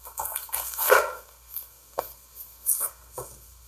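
A plastic Blu-ray case and its cardboard slipcover being handled and set onto a stack of discs on a wooden tabletop: light rustles and taps, with a louder knock about a second in and a couple of clicks near the end.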